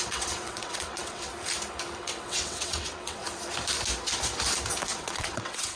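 Shiba Inu puppies' claws clicking and scrabbling irregularly on a hard floor as they tussle over a large plush toy, with soft thumps; the clicks get busier and louder in the second half.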